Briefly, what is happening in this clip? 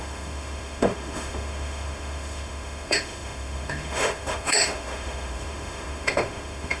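White ceramic bowls set down one by one on a table: about six separate knocks and clinks.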